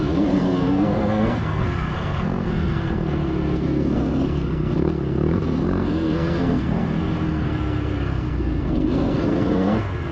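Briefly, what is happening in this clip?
Dirt bike engine on the move along a trail.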